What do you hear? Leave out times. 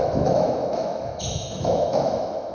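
A racketball rally on a squash court.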